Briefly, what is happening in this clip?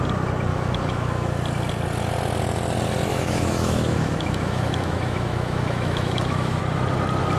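Motorcycle engine running steadily while riding, with wind and road noise.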